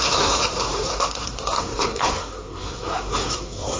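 Close-up eating sounds: a person chewing French fries, with wet mouth clicks and small crackles and one sharper click a little under two seconds in.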